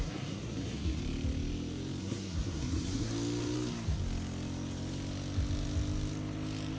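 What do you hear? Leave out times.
Motorcycle engine pulling hard.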